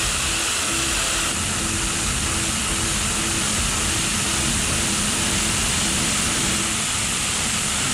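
Angle grinder running with an abrasive disc pressed against a steel bread-cutter blade, giving a steady, loud grinding noise as the rust is taken off. It cuts off abruptly near the end.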